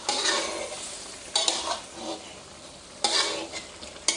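Metal spatula scraping and clinking against an aluminium wok as chicken wings are stirred, about five strokes, over the steady sizzle of the sauce cooking down.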